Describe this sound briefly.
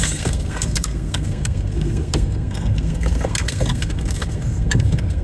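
Car driving slowly over a rocky dirt track, heard from inside the cabin: a steady low rumble of engine and tyres with frequent knocks and rattles as the wheels roll over loose stones.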